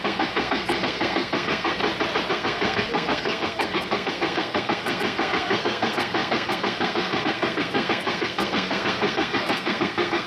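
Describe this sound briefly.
Advance steam traction engine running under load on a prony-brake dynamometer, its exhaust chuffing in a fast, even beat with steam hiss.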